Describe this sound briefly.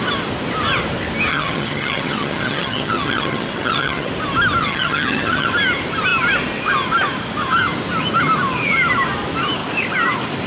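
Many birds calling at once: a steady chorus of short, overlapping chirps.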